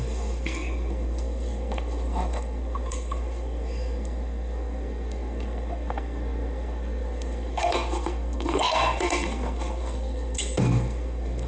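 Drinking from a bottle, with short mouth and swallowing noises, then a few sharp knocks and a dull thud as the bottle is handled and set down on the table. A low steady hum runs underneath.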